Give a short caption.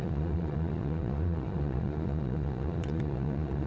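Steady low rumble of engine and airflow noise inside an Airbus A321's cabin in flight, heard from a window seat over the wing.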